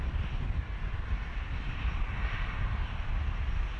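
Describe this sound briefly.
Boeing 737-800's twin CFM56-7B turbofans running at idle as the airliner taxis after landing.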